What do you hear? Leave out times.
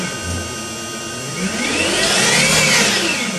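Electric drive motor of a BMW 840Ci EV conversion turning the rear wheel through its ZF 5HP24 automatic gearbox in reverse, the car raised with the wheel spinning free.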